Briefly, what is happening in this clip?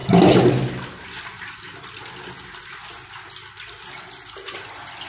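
Metal squat toilet being flushed.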